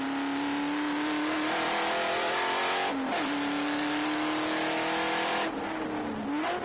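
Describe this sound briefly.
Ford Mustang race car's engine at full throttle on track, heard from inside the cabin: the note climbs, breaks and drops at several gear changes, and falls under braking before climbing again.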